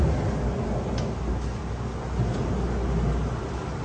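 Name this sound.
engine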